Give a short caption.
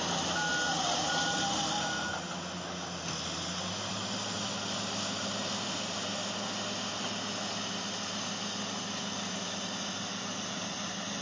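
Heavy diesel engines of Caterpillar D10N dozers and 651E scrapers working under load: a loud, steady deep drone whose pitch rises and falls as the engines rev.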